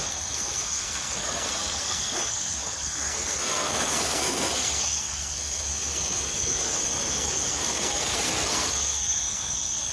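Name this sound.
waves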